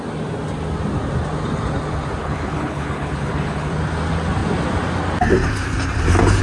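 Jeep engine running at low revs while crawling over slickrock: a steady low drone. It gets louder about five and a half seconds in, with a few short knocks.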